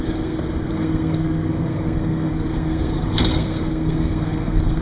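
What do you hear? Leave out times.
Water washing against the hull of a Sunfish sailboat under sail, with wind on the microphone and a steady low hum.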